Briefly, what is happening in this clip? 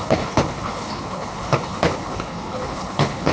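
Boxing gloves smacking focus pads: about a dozen sharp slaps, mostly in quick one-two pairs.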